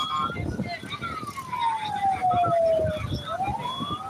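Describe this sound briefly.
Vehicle siren wailing.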